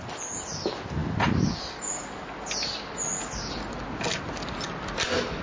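Small birds chirp repeatedly during the first few seconds. Then come two sharp metallic clicks, about a second apart, as a key turns in a bicycle's frame-mounted ring lock and the lock opens; the second click is the louder.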